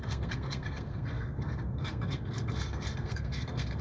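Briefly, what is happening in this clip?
Small wire whisk scraping and ticking rapidly against a small bowl, whisking peanut sauce until smooth.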